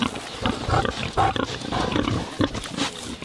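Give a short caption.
Pigs grunting, a dense run of short irregular grunts from several animals.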